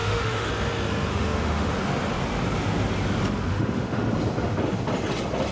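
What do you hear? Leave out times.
A level-crossing bell rings steadily with a pulsing two-tone ding while an Iyotetsu Takahama Line electric train passes, its wheels clacking over the rail joints.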